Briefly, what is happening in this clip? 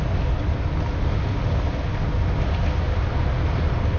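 Steady low rumble of wind and rolling noise on an action camera's microphone while cycling.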